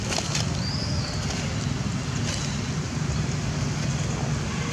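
Steady low rumble of wind on the microphone, with one sharp click about half a second in and a short high chirp just after.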